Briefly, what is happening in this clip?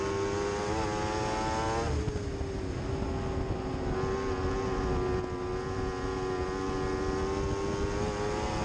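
Dwarf race car's motorcycle-derived engine at racing speed, heard on board.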